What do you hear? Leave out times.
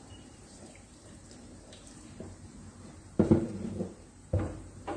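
Pasta cooking water pouring from a pot into a stainless steel sink as the spaghetti is drained, held back with a wooden spoon instead of a strainer.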